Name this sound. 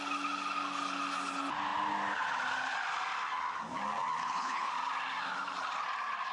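drifting car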